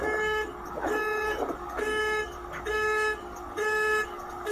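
Car alarm sounding the horn in a steady pattern of single honks, about one a second.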